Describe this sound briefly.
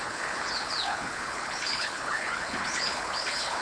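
Eurasian tree sparrows chirping.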